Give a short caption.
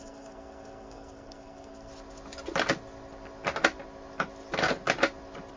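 Bench chisel paring thin shavings from the throat of a wooden strike block plane: soft scraping, slicing strokes over a steady low hum.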